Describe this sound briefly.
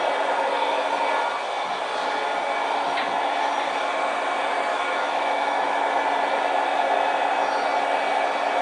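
Hair dryer running steadily on its low setting, its air blowing wet acrylic paint across a canvas, with a steady motor hum under the rush of air.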